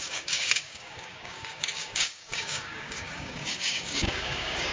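Irregular short rubbing noises, several a second. About four seconds in they give way to a steady low background rumble.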